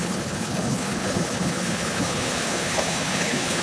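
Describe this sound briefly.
Steam locomotive standing with a steady low hum and a few light clicks.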